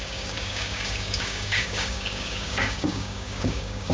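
Water poured from a bowl into a pan of fried vegetables, trickling and dripping, over a steady low hum. A few short knocks come in the second half as a wooden spoon stirs.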